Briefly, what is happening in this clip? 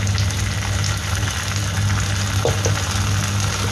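Slices of Chinese New Year cake sizzling steadily as they pan-fry in oil in a wok, growing a little louder over time. Scattered sharp clinks of a metal spatula against the wok as the slices are moved and turned.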